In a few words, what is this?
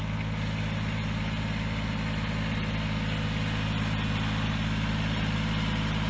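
tractor engine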